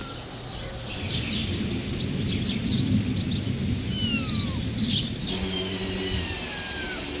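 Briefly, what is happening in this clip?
Cat meowing: a string of short, high meows through the stretch.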